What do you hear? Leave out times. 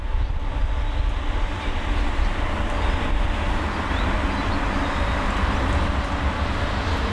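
The Ghan passenger train's stainless-steel carriages rolling slowly past: a steady heavy rumble of wheels on the rails.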